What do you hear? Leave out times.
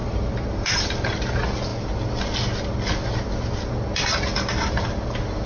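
Cabbage being stirred in an aluminum stockpot with a black cooking spoon: soft rustling and scraping.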